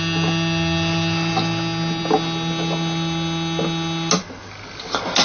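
Home-built NE555 square-wave generator playing through its LM386 amplifier and speaker: a steady low, buzzy tone. It cuts off suddenly about four seconds in as the unit is switched off, followed by a couple of faint clicks.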